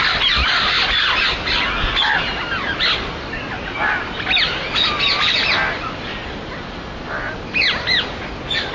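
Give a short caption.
Birds chirping and calling, with many short overlapping calls that come and go in clusters.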